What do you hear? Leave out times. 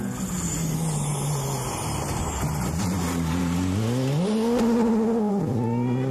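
Rally cars at full speed, among them a Ford Fiesta and a Škoda Fabia, their engines revving hard. The pitch climbs and drops again and again through gear changes and lifts.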